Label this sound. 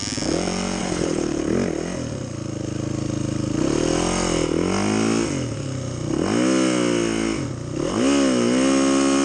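dirt bike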